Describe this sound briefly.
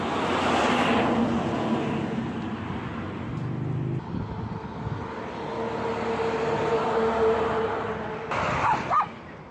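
Road traffic close by.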